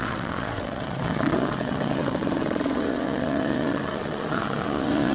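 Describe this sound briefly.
Dirt bike engines revving up and down as the bikes are ridden along a wooded single-track trail, the pitch rising and falling with the throttle, with a few knocks along the way.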